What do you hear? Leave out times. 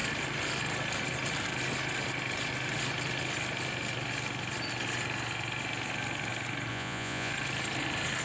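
Quad bike (ATV) engines running steadily as the bikes ride along.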